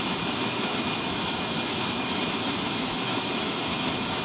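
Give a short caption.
Yak-42D's rear-mounted Lotarev D-36 turbofan engines heard from inside the passenger cabin during the takeoff roll.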